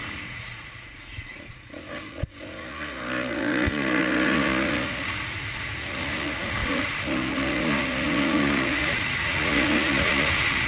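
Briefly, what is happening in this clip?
Motocross dirt bike engine revving hard and backing off again and again through corners and straights, heard from the rider's helmet. A few sharp knocks from the bike over track bumps.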